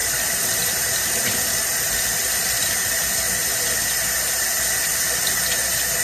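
Kitchen faucet running steadily, the stream splashing over a fish held in the hands as it is rinsed clean.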